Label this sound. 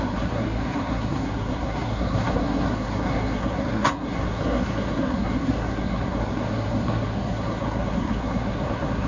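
backhoe engine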